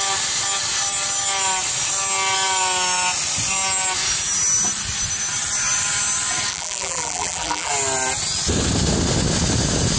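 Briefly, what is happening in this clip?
Electric angle grinder running at full speed and grinding a steel knife blade forged from chainsaw bar steel, its high whine wavering in pitch as the disc is pressed onto the metal.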